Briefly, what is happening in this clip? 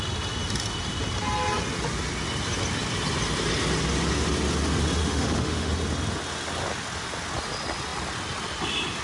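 Dense city road traffic: engines and tyre noise with many short horn toots from surrounding vehicles.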